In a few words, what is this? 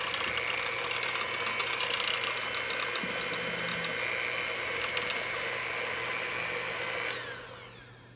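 hand mixer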